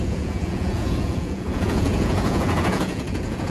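Freight train rolling past, a steady low rumble with wheel and car noise that swells about one and a half seconds in with a rapid clatter.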